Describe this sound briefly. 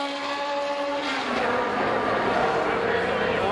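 Vintage Formula 1 race car engines running and revving, their pitch rising and falling in long smooth sweeps, with more than one engine heard at once.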